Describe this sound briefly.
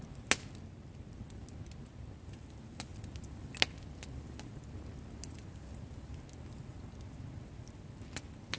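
Wood campfire burning and crackling, with sharp pops from the logs over a steady low rumble. Three pops stand out as much louder.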